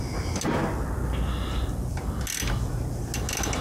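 Ratchet with a 14 mm hex bit clicking as it turns the drain plug back into the front differential: a few single clicks, then a quick run of clicks near the end.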